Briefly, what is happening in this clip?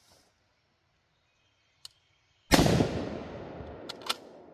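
Metallic clicks and clacks of a Mossberg 185 20-gauge bolt-action shotgun being loaded and its bolt worked.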